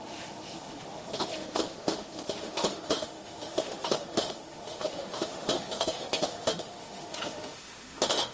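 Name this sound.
wok stir-frying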